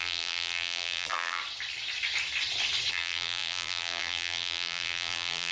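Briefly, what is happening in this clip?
Hot oil sizzling and crackling steadily around a whole fish frying in a wok with garlic cloves and shallots.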